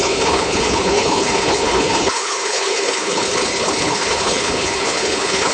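Somoya handheld hair dryer running: a steady rush of air with a motor whine. Its low rumble drops away about two seconds in while the rush carries on.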